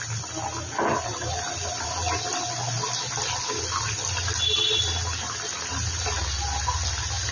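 Breaded chicken fingers deep-frying in hot oil in a kadai, the oil bubbling and sizzling steadily, with a brief knock about half a second in.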